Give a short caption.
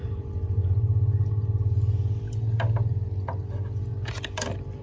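Artificial aquarium plants with stone bases being set into a glass aquarium by hand: scattered clicks and knocks of the bases against the glass, with some water sloshing, over a steady low hum.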